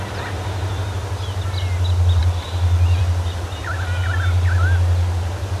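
Distant diesel locomotives hauling a loaded grain train, heard as a steady low engine drone. Birds call over it: a warbling call at the start and again about three and a half seconds in, with a few higher chirps between and near the end.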